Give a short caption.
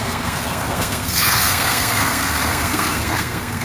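Water gushing from a corrugated pool hose into a plastic bucket holding aquarium gravel, to rinse the gravel.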